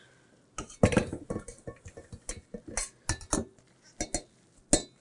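Stainless steel colander clanking and clinking against a stainless steel mixing bowl as shredded zucchini is tipped out of it. It makes a string of sharp, ringing metal knocks, loudest about a second in and near the end.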